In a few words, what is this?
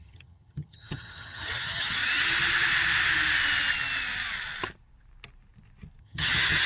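electric screwdriver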